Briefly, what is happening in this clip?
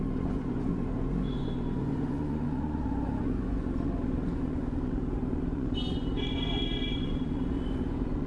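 Kawasaki Z900's inline-four engine running steadily at low revs as the motorcycle rolls slowly.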